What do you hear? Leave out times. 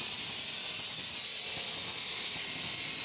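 Cold-cutting plastic bag-making machine running.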